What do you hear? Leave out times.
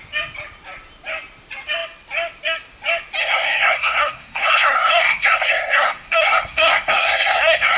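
A pack of beagles baying in quick, repeated calls while running a rabbit track.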